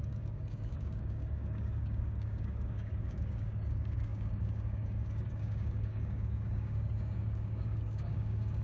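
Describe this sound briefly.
Running noise of a train heard from inside a passenger car: a loud, broad rattle with a few sharp rail clicks.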